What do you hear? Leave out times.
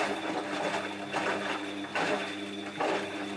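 Front-loading washing machine running.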